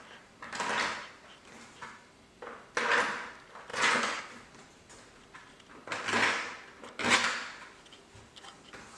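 Knife blade scraping along the inside rim of a plastic bucket in six short strokes, coming in three pairs, to smooth off rough, overlapping edges so a seal will fit.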